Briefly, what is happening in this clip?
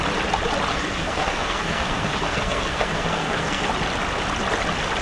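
Small, shallow rocky stream running over stones: a steady, even rush of water with no breaks.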